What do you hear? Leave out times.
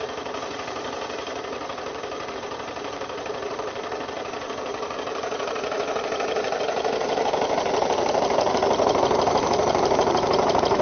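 Live-steam model of a DB class 01 steam locomotive running under steam, wheels spinning: rapid steam exhaust beats and hiss over a clatter of the running gear.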